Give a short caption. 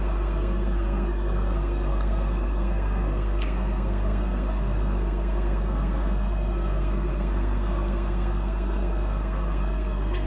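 Steady low hum filling a small room.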